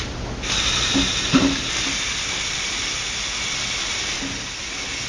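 Small electric motors and plastic gears of a remote-controlled Lego Technic excavator whirring with a steady hiss as the boom and bucket move. It is loudest in the first second, then eases slightly.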